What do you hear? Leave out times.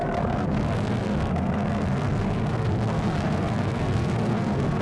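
Honda Gold Wing Tour DCT's flat-six engine running as the motorcycle rolls slowly to a stop and idles, heard loud and close through the dash cam's microphone.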